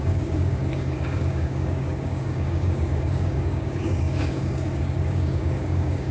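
Steady low background rumble, with a few faint light clicks of dry rusks being laid into a dish about half a second in and again around three and a half to four and a half seconds in.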